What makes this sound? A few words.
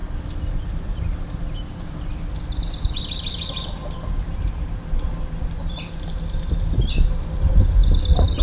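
chicken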